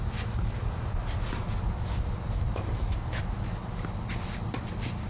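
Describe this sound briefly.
Scattered short clicks and taps of tennis play.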